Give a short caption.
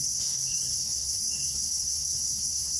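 A steady, loud, high-pitched insect chorus.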